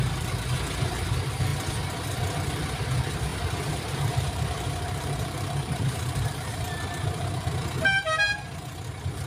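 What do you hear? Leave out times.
Passenger jeepney's diesel engine running steadily with a low rumble as it creeps along a wet dirt lane, heard from the driver's seat.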